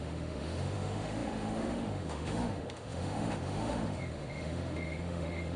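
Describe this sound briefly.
Forklift engine revving up and down again and again as the hydraulic levers of the paper roll clamp are worked, its pitch rising and falling in long swells. A high alarm beeper sounds in several short runs of quick beeps, and there are a few sharp knocks.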